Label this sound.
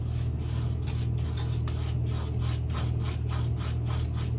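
paintbrush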